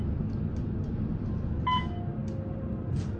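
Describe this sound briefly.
Traction elevator car (an Otis modernization of a Westinghouse installation) riding with a steady low hum.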